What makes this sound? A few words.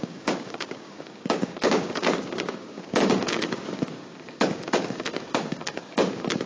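fireworks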